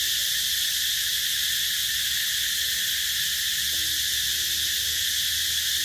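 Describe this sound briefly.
Steady, high-pitched insect chorus, a dense unbroken drone.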